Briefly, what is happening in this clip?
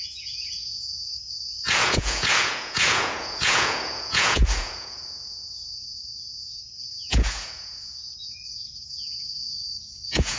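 Shots from a CZ 457 MTR bolt-action .22 LR rifle firing Eley Contact ammunition, heard as sharp cracks.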